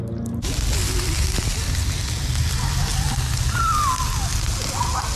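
Charcoal grill fire hissing and crackling with scattered pops under a whole spatchcocked chicken on skewers. It cuts in sharply about half a second in, after a steady low hum.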